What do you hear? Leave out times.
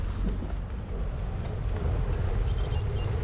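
City road traffic with vehicle engines running, a steady low hum.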